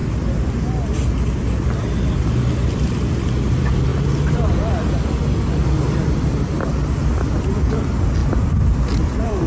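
Street traffic: a low, steady rumble of cars with an engine hum swelling and fading in the middle, and faint voices of passers-by.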